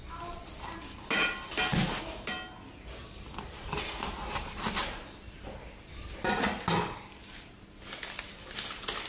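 Kitchen clatter: a few sharp clinks and knocks of pots and utensils, in two pairs about half a second apart, the first about a second in and the second about six seconds in.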